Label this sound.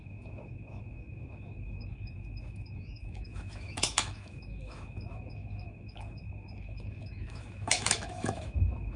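clicker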